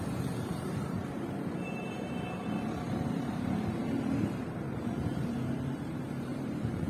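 Steady mechanical hum of running machinery, with a brief faint high tone about one and a half seconds in.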